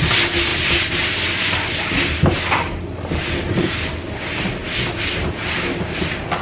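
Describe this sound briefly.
Paper napkins wiped back and forth across a folding table top, making repeated rubbing strokes.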